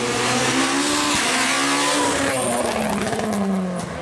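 Peugeot 207 rally car's engine running hard at high revs, the pitch sagging over the second half as the car comes through a hairpin. A short high tyre squeal comes about halfway through.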